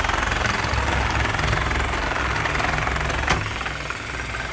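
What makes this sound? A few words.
toy motor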